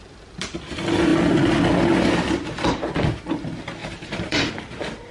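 Packing material rustling and crinkling in a cardboard shipping box for about two seconds as items are rummaged through, then two sharp knocks, the second the louder.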